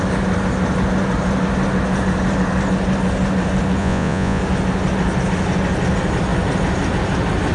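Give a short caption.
Diesel engines of two ALCO-powered locomotives, a 44 class and a 442 class, running close by with a steady low hum.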